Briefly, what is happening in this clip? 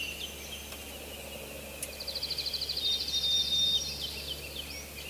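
Songbirds singing.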